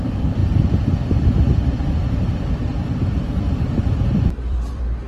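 Low, uneven rumble of a car heard from inside the cabin. It cuts off abruptly about four and a half seconds in, giving way to a quieter indoor room tone with a steady low hum.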